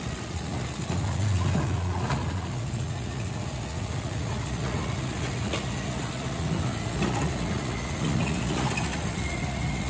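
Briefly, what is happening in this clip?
Engine and road noise heard from inside a moving angkot minibus.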